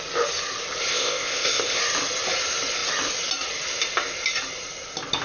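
Tomato puree and chickpeas sizzling in hot oil in an aluminium pressure cooker while a metal spoon stirs them, frying the puree until its raw smell goes. The sizzle swells about a second in, and the spoon clicks against the side of the pot several times, most of all near the end.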